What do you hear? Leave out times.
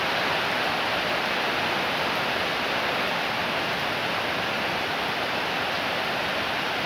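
Fairly heavy rain falling steadily, an even hiss without breaks or separate drips.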